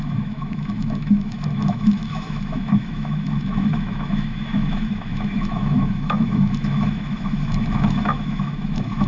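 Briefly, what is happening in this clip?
A fishing boat's engine running with a steady low hum, under water washing against the hull, with scattered light knocks and clicks.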